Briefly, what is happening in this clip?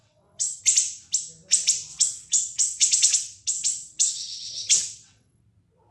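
Siri-siri songbird singing a rapid, stuttering run of sharp, high-pitched notes and short trills, in quick bursts with brief pauses, over a faint low hum.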